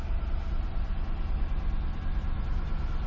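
Steady low rumble of a 2015 Lexus GX 460's 4.6-litre V8 idling, heard from inside the closed cabin, with a faint steady hum over it.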